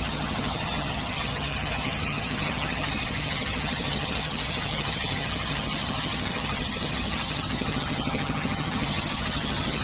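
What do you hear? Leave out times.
Homemade belt-driven circular saw rig ripping a jackfruit log lengthwise.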